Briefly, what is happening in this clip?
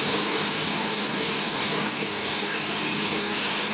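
Tractor diesel engine running steadily while driving a tractor-mounted mini round baler, which gathers and rolls dry sugarcane bagasse into a bale, with a steady mechanical whirr from the baler.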